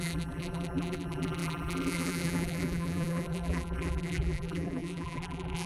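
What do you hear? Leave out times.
3000/3100 class diesel railcar pulling away and passing close by: the diesel engine note builds up over a steady high whine.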